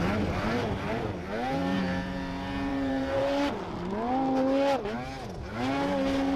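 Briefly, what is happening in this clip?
Snowmobile engine revving up and easing off again and again as the sled pulls away through deep snow.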